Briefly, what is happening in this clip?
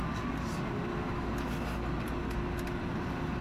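TTC H6 subway train running out of a station into the tunnel.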